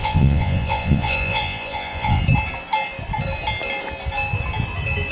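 Cowbells of grazing Brown Swiss cattle clanking and ringing irregularly, many bells at a few different pitches, over an uneven low rumble.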